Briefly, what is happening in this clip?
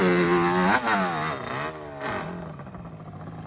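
Sport quad ATV engine revving hard on a hill climb, its pitch rising and falling sharply with the throttle.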